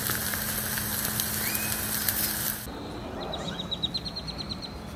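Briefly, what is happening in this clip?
Lithium battery of a crashed DJI Mavic Pro drone venting in thermal runaway: a steady hiss with fine crackling as it smokes.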